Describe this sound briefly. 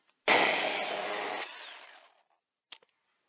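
Tool work on a wooden timber beam: faint light ticks.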